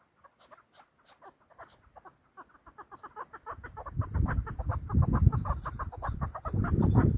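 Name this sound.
partridge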